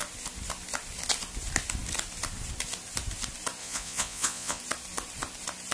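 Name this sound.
playing cards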